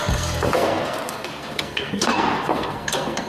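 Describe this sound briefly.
Irregular knocks and clanks of metal being struck, coming in quick clusters with short gaps between them.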